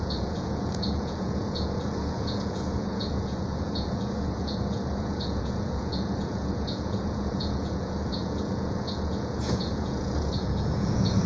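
Mercedes-Benz O-500U city bus's diesel engine idling while the bus waits at a light, heard from inside near the front, with a regular light ticking about twice a second. Near the end the engine note rises as the bus starts to pull away.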